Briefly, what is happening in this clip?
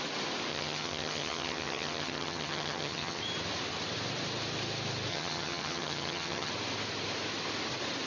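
Heavy rain falling on market stall awnings and a flooded street, a steady hiss with water pouring off the awning edges.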